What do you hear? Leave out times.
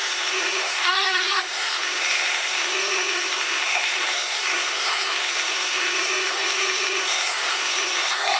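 Small router table's router running at speed, its bit cutting box-joint finger slots in a wooden board pushed through a jig. A steady high whine throughout.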